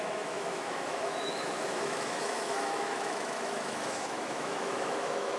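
Steady street traffic noise: the running of vehicles on a busy city road.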